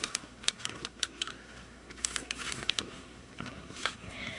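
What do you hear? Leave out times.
Hands pressing and rubbing a sheet of vellum down over inked clear stamps: light paper rustle with many small ticks and taps.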